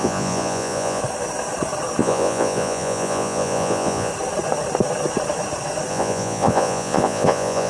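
Steady outdoor background hiss with scattered sharp clicks and ticks, more of them in the last few seconds.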